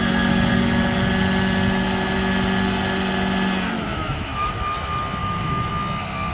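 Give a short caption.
Radio-controlled scale model helicopter running steadily with a motor whine as it settles onto the grass.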